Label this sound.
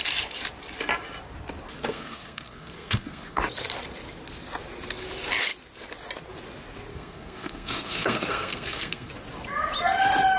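rooster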